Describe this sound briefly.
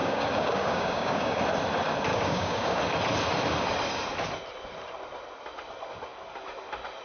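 Diesel railcar passing close by, its wheels clattering over the rail joints.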